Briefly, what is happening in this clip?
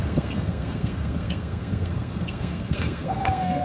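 City transit bus heard from inside.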